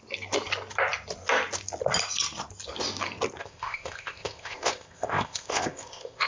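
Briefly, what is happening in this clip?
Close-miked eating sounds: wet chewing and smacking with many small clicks, broken by several loud slurps of spicy pollack-roe soup.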